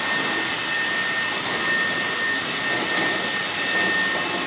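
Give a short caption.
Food-processing line machinery running in a factory hall: a loud, steady mechanical din with two constant high-pitched whines over it.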